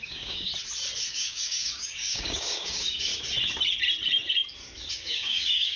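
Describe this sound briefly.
A flock of budgerigars chattering: a continuous dense mass of quick, high chirps and warbles, with a few dull thumps.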